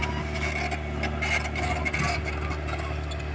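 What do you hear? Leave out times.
Diesel engine of a tracked hydraulic excavator running steadily under load as the machine climbs a steep dirt ramp.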